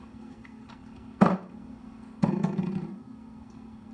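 A sharp knock a little over a second in, then a longer clatter about a second later, from a bottle and measuring spoon being put down and picked up in the kitchen; a steady low hum runs underneath.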